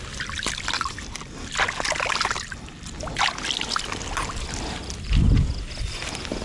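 Water sloshing and splashing in irregular bursts, with a low thump about five seconds in.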